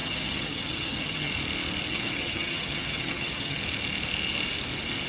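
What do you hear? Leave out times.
Brass aeolipile (Hero's steam engine) spinning at high speed on its steam jets, somewhere around 2,000 to 3,000 RPM: a steady whir and hiss with a high, even whine on top.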